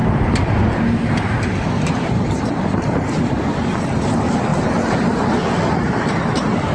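Steady city street noise: a low rumble of traffic, with wind buffeting the microphone.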